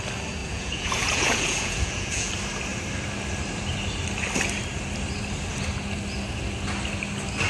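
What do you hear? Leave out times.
Swimming-pool water sloshing and lapping, with scattered small splashes and a faint steady hum underneath.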